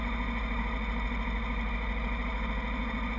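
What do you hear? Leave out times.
Several 250 cc race motorcycles idling steadily.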